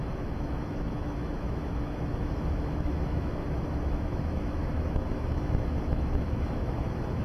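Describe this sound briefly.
Steady rumble and hiss of trains on the line as a locomotive-hauled passenger train runs past on the far tracks, with a faint steady hum.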